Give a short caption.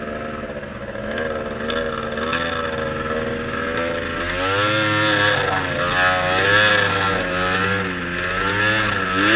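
2001 Yamaha SRX 700 snowmobile's three-cylinder two-stroke engine under way.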